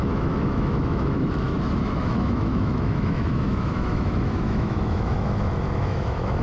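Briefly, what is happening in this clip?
Honda XR250 Tornado supermoto's single-cylinder engine at speed, heard onboard with heavy wind rush over the microphone.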